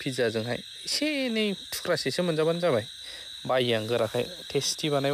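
A man's voice in long, drawn-out phrases with gliding, wavering pitch, in short breaks, over a faint steady high-pitched whine.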